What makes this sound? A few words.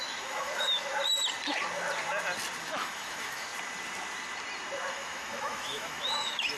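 dog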